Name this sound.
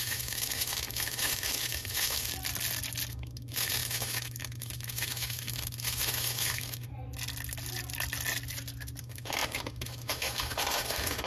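plastic bag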